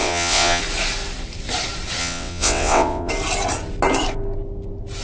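A metal spatula stirring and scraping in a metal wok, with several sharp clinks with a short ring around the middle. Under it, the sizzle of the frying onion and spices dies down because milk has just been poured in.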